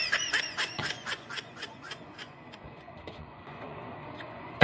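A rapid series of short high-pitched chirps, like a small animal's call, slowing and fading over about two seconds. A loud clatter of dishes comes near the end.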